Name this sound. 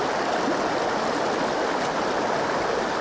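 river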